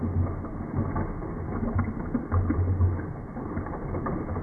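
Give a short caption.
Chocolate milk pouring from a carton into a tall glass.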